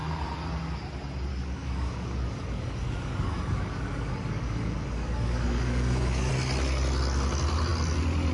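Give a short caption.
Road traffic passing close by: a van, cars and a motorcycle driving past.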